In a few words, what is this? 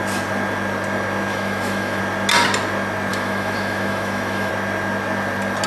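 hum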